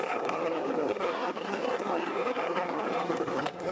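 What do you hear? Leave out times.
Skateboard wheels rolling over concrete pavement with a steady, loud rolling noise, broken by sharp clacks of the board.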